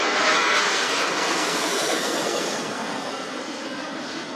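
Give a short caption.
Ryanair Boeing 737-800's twin CFM56-7B turbofans at takeoff thrust as the jet climbs out overhead: a loud, steady jet rush with a faint high whine.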